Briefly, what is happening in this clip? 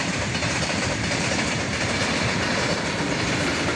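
A loaded goods train's open wagons rolling steadily past, with a continuous clatter of steel wheels over the rails.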